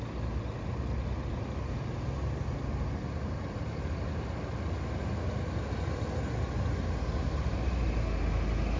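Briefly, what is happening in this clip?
Tour bus's diesel engine pulling away and driving past close by.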